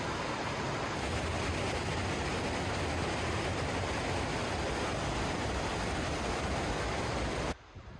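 Rushing water of a mountain stream, a steady dense rush; it gets a little louder about half a second in and cuts off abruptly near the end.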